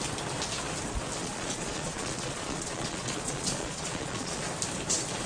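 Steady rain falling, with scattered louder drop strikes standing out from the even wash.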